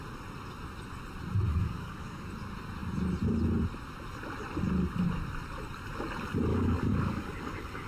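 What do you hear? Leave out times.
River rapids rushing steadily.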